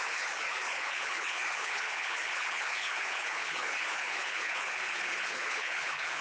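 Audience applauding: many people clapping in a dense, steady stream with no break.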